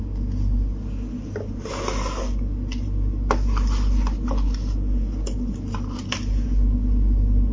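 Small plastic toy kitchen pieces being handled and set down on a cloth-covered table: a brief rustling scrape about one and a half seconds in, then a few light plastic clicks and taps.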